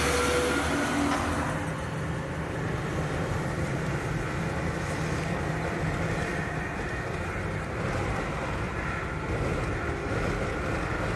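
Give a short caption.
Steady road and wind noise of a car driving at highway speed, heard from inside the cabin.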